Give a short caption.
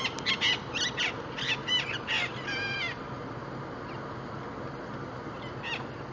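Abaco parrots, the Bahamas race of the Cuban amazon, calling in harsh squawks.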